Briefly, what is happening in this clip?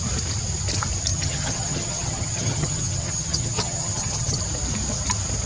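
Steady high-pitched insect drone, with scattered faint clicks and taps over a low rumble.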